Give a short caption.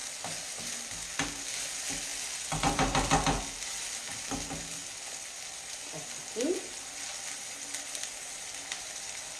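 Chopped sun-dried tomatoes and 'nduja frying in oil in a pan, sizzling steadily while being stirred with a wooden spoon.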